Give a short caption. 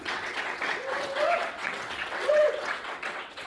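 A small audience applauding.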